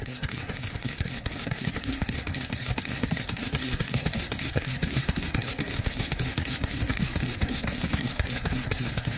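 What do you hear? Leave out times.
1949 Daikin Type 2KH 2 hp single-cylinder spark-ignition oil (kerosene) engine running steadily, its exhaust beating fast and evenly.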